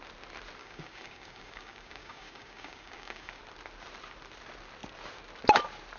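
A corkscrew working a cork out of a wine bottle: small faint creaks and ticks as it is turned and levered, then one sharp pop as the cork comes free about five and a half seconds in.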